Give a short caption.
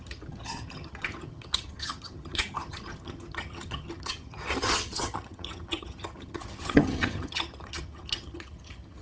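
Biting and chewing a braised pork knuckle: irregular mouth clicks and the sounds of meat and skin being chewed.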